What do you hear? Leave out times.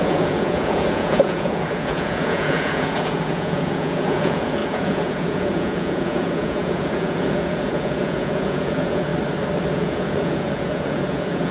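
Toei Asakusa Line 5300 series subway train running at steady speed, heard from inside the passenger car.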